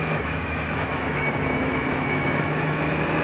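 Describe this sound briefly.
Motorcycle engine running at road speed, heard onboard with wind rushing over the microphone. Its pitch shifts a little as the throttle eases and opens again through the bends.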